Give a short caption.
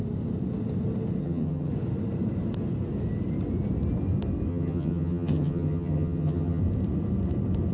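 Airbus A320 turbofan engines and airflow heard from inside the passenger cabin during takeoff and climb: a loud, steady low rumble with a held hum.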